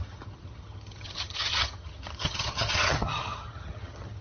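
Two bursts of ripping and rustling from Velcro straps and foam armor pieces being pulled and shifted on the body. The second burst ends in a dull knock about three seconds in.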